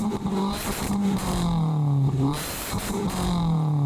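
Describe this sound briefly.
Toyota Avanza four-cylinder engine revved again and again through a stainless 4-2 header, resonator and muffler, heard at the tailpipe with a crisp, dry note. Each blip rises sharply and the revs fall back slowly.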